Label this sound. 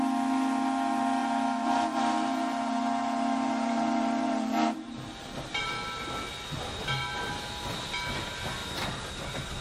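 steam locomotive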